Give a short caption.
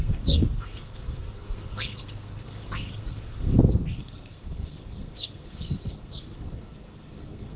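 Small wild birds chirping in short, scattered calls at a backyard feeder, over a steady low hum. A few dull low thumps come through.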